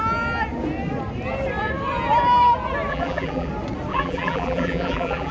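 Spectators' voices overlapping in shouts and chatter around a water polo pool, with one louder held call about two and a half seconds in.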